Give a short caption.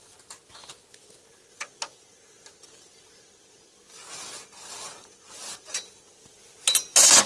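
Steel hex-key rods clinking and rattling against each other and a metal-topped workbench as they are handled and sorted, in irregular bursts of sharp metallic clicks.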